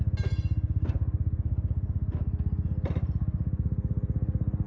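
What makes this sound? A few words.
engine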